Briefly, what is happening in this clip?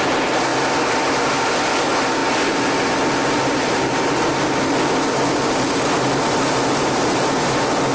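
Propeller-driven aerobatic plane's engine and propeller heard from the cockpit during manoeuvres: a loud, steady drone mixed with rushing air.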